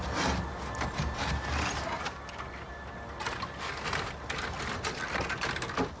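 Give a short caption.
Old wooden boards handled and set down on a wooden bench, making a scattering of separate knocks and scrapes of wood on wood.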